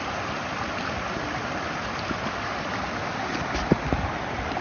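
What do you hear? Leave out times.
Steady rush of water pouring into a fishing pond from a small rocky inflow.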